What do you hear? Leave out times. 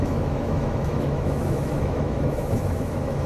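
Steady running noise of a GO Transit commuter train, heard from inside a passenger coach as it travels along the line.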